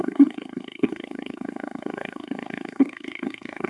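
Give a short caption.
TG113 Bluetooth speaker played loud.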